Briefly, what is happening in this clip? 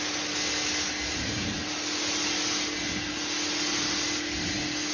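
Hot water extraction carpet-cleaning machine running, its vacuum giving a steady hum while the floor wand is worked across wet carpet in repeated strokes.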